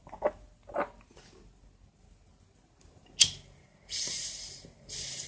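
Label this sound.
breathing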